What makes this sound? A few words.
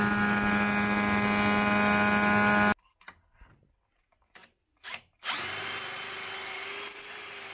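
spindle moulder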